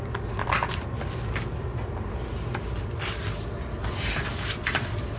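Pages of a picture book being handled and turned: soft paper rustling twice in the second half, with a few light taps and one sharp tap about half a second in.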